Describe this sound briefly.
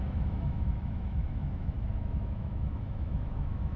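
Street traffic: car and van engines running close by as a steady low rumble.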